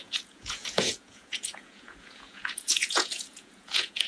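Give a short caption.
Close-miked eating sounds of a person eating rice and saucy meat by hand: wet chewing and biting with many sharp mouth clicks and some crunchy bites, louder in a few clusters.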